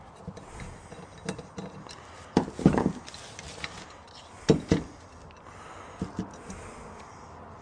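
Screwdriver and metal parts of an aluminium Carter AFB four-barrel carburetor being worked by hand: quiet scattered clicks and rubbing, with two short clusters of knocks about two and a half and four and a half seconds in.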